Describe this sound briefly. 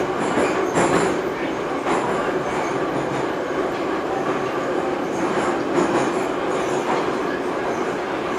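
Moscow Metro 81-717.5/714.5 train running at speed through the tunnel, heard inside the car: a loud, steady rumble with a few clacks from the wheels over rail joints.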